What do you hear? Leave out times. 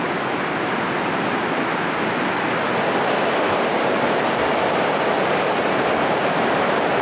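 Steady wash of ocean surf breaking on a beach.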